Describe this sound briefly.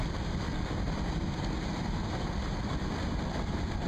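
Long freight train of covered wagons rolling past at speed: a steady, loud rumble and rattle of steel wheels on the rails.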